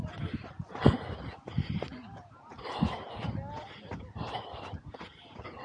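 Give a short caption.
A runner breathing hard in irregular gasps, catching his breath just after finishing a 5 km run, with indistinct voices around him.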